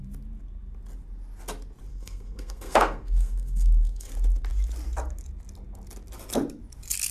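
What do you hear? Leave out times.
Clear plastic shrink wrap on a cardboard box being cut with a utility knife and pulled off, the film crinkling and tearing. There are a few sharp clicks and knocks.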